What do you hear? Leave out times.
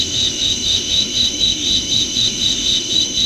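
Night chorus of crickets and other insects: a steady high trill with a fast, even pulsing chirp over it.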